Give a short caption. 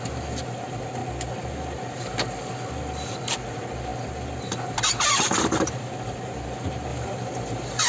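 Cordless drill running in short bursts over a steady hum.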